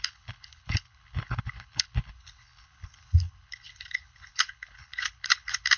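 Scattered light clicks and taps from handling an electromechanical clock mechanism in its sheet-metal frame. There is a dull thump about three seconds in as the unit is turned over, and the clicking grows busier after that.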